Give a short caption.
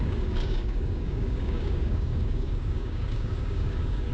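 Wind rushing over a bicycle-mounted GoPro's microphone, with tyre noise on asphalt, as the bike is ridden along a street.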